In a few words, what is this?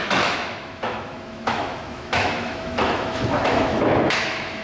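hammer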